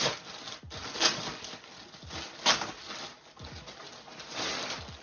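Plastic packaging crinkling and rustling as a backpack is handled and pulled out of its wrapping, with irregular sharp crackles, the loudest about a second and a half and nearly two and a half seconds in.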